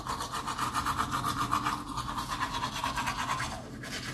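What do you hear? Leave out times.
Teeth being brushed with a toothbrush: a rapid, continuous scrubbing.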